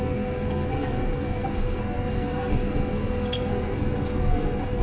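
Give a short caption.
A wheel loader's diesel engine and drivetrain running steadily under way, heard from inside the cab: a deep drone with a steady whine on top.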